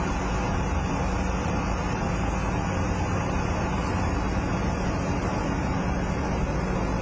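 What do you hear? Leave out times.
Steady road traffic noise with a constant low hum, loud and unbroken.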